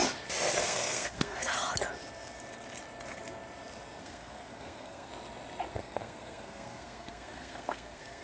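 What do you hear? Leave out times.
A person's breathy puffs of air through the mouth.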